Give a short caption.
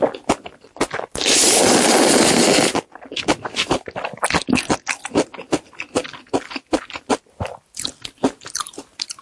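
Close-miked chewing and wet mouth sounds of someone eating black bean sauce instant noodles, with several loud noodle slurps.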